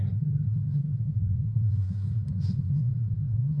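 Steady low background rumble of room tone, with a couple of faint soft breaths from a tearful woman a little past the middle.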